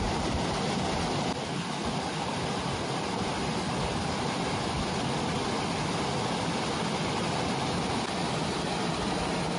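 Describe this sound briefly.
Mountain stream rushing steadily over rocks and small cascades.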